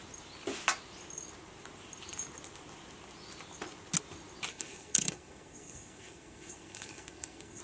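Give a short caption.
Scottish Fold kitten at play: irregular light taps, scratches and rustles as its paws and claws bat a small ball toy and brush the nylon play tent and carpet.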